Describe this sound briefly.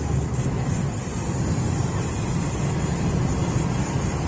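Steady engine and road rumble of a car driving along, heard from inside the cabin.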